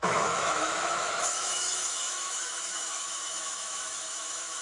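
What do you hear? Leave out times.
Portable table saw cutting a laminate floor plank. After a few knocks from handling the plank.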